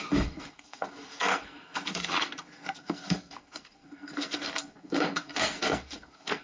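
Irregular clicks, taps and a few dull knocks of metal and plastic parts being handled inside an opened 2011 iMac as the logic board is worked loose from the chassis.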